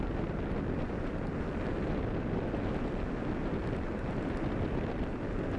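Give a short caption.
Steady wind rushing over the microphone of a moving motorcycle, with the bike's engine and road noise underneath.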